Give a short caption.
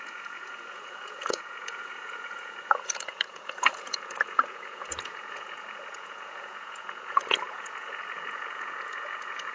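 Underwater ambience picked up by a camera in its housing.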